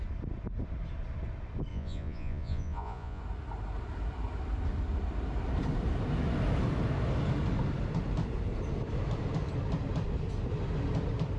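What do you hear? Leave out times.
Passenger train running at speed, wheels giving a clickety-clack over the rail joints.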